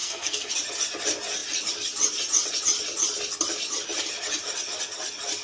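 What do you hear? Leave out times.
A utensil stirring and scraping fast and without pause around a pan of thick, drying reduced milk. It works along the pan's bottom and sides so the milk does not catch and burn as it cooks down into kalakand.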